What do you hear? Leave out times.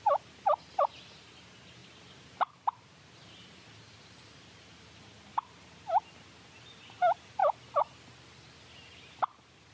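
Turkey yelping: loud, close, short yelps, first in ones and twos.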